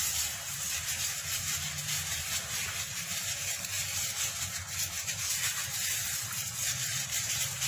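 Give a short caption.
Gloved hand kneading sliced chicken breast in a wet marinade in a foil tray: a continuous, irregular wet rubbing.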